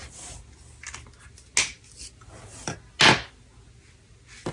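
Plastic Crayola felt-tip marker being capped and set down on a hard table: a few short sharp clicks, the loudest about three seconds in.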